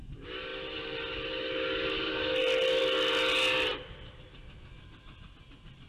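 Steam whistle of Nickel Plate Road 2-8-4 Berkshire locomotive No. 765 sounding one long blast of several tones at once, growing louder, then cutting off sharply about four seconds in. A low rumble runs underneath.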